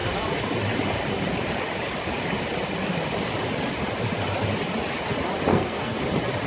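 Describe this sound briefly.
Pickup truck driving through deep floodwater: water washing and sloshing against the body in a steady rush, with a low engine hum at times.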